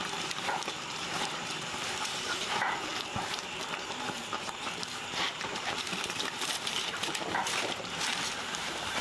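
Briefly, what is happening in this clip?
Wood fire crackling under a cooking pot, with small clicks and scrapes of chopsticks stirring in the metal pot.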